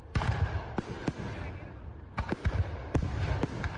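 Aerial fireworks shells bursting overhead: a string of about eight sharp booms at uneven intervals, each followed by a low rumble.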